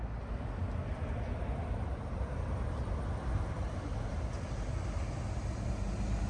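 Chevrolet Suburban SUV pulling up close and running at low speed: a steady low engine and tyre rumble, with a couple of light clicks near the end.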